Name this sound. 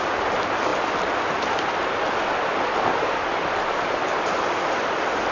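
outdoor ambience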